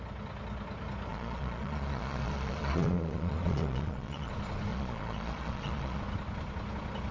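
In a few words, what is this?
dump truck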